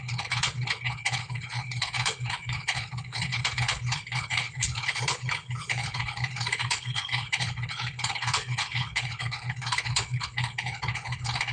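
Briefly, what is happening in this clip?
Rapid, irregular light clicking and ticking over a steady low hum.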